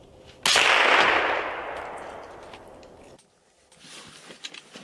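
A single shot from a Ruger 10/22 semi-automatic .22 LR rifle, about half a second in, with a long fading echo that cuts off abruptly. Quieter rustling and a few small clicks follow.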